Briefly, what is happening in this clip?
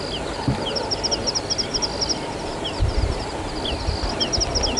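Natural outdoor ambience.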